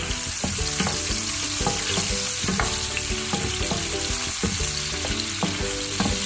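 Garlic, onion and tomato sizzling in hot oil in a frying pan, stirred with a wooden spatula that scrapes and knocks against the pan again and again.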